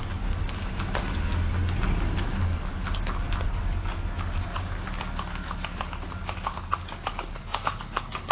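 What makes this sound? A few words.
horse hooves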